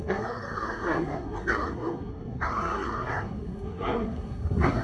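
Large dog barking in drawn-out, pitched calls: two long ones of nearly a second each, with shorter barks between them and another near the end.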